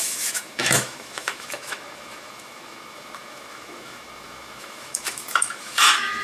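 Crop-A-Dile hand punch clicking shut through a calendar page to make a binder-ring hole, a single sharp snap about two-thirds of the way in, with light handling of the paper before it.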